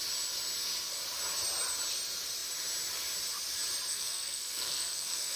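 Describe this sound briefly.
Cordless handheld vacuum cleaner running steadily with a thin high whine over its rushing air, its long crevice nozzle held in a shoe to suck out bicarb soda.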